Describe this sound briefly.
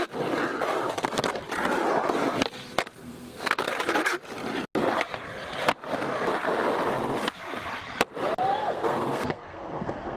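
Skateboard wheels rolling on concrete, broken by many sharp clacks of boards popping and landing.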